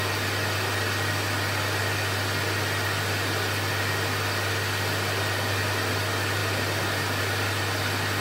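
Electrolux PerfectCare 600 front-loading washing machine running: a steady low hum under an even hiss, with no rhythm or change.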